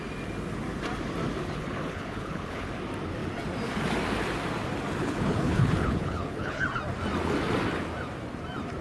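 Wind rushing over the microphone in a steady haze, under the indistinct chatter of an outdoor crowd, with a few raised voices in the second half.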